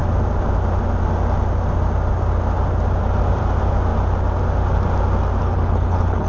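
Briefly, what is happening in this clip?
Triumph Spitfire 1500's four-cylinder engine running steadily at cruising speed, with a constant low hum under road and wind noise, heard from inside the car.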